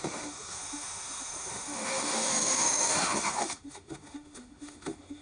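Cordless drill running as its bit bores a hole through the wall of a plastic sump basin, growing louder for about three and a half seconds before stopping. The holes are drain holes that let groundwater into the basin.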